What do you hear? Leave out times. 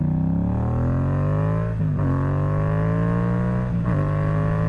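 A 2016 Yamaha FZ-07's parallel-twin engine heard from the rider's seat while riding.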